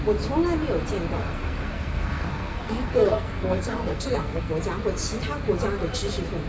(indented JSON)
{
  "title": "Zhongshan S. Rd., Taipei City - Speech",
  "date": "2013-10-09 20:01:00",
  "description": "Speech, writers are protesting government, Binaural recordings, Sony PCM D50+ Soundman OKM II",
  "latitude": "25.04",
  "longitude": "121.52",
  "altitude": "11",
  "timezone": "Asia/Taipei"
}